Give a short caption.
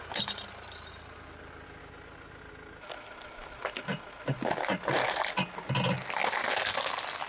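Objects cracking and crunching as a car tyre rolls over them.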